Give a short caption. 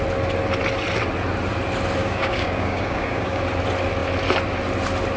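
Steady low machinery hum from a huge Ever Golden-class container ship passing close, with a faint steady tone above it. Wind buffets the microphone, and there are a few faint splashes or ticks.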